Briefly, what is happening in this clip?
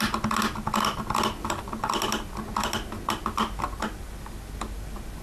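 Vintage DYMO-style hand-held embossing label maker being used to type: the plastic letter wheel clicks through its detents as it is turned from letter to letter, and the handle is squeezed to emboss characters on the tape.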